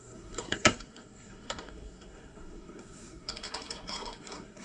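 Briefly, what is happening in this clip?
Toy parts clicking and rattling as they are handled and fitted on.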